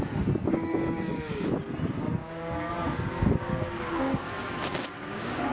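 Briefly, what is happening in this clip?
Several cattle mooing, with many long lows overlapping at different pitches.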